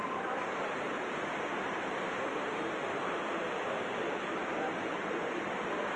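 Steady, even rushing noise with a faint murmur of voices beneath it.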